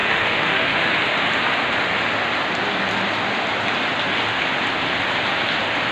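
Heavy rain falling steadily onto a flooded street, a dense, even hiss.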